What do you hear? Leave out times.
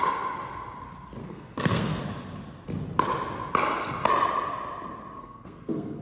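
A run of sharp ball hits and bounces, about nine of them at an uneven pace, each echoing in a large hall.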